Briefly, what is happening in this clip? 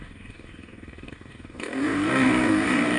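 Dirt bike engine revving up and down as the throttle is opened and shut in bursts, with rattling and scraping as the bike goes over rough ground.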